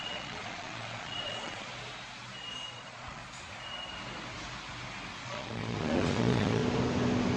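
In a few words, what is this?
train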